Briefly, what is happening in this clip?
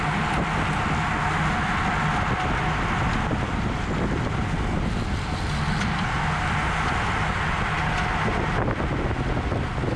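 Steady wind rush over the microphone of a camera riding on a racing bicycle at race speed, a constant low buffeting with no breaks.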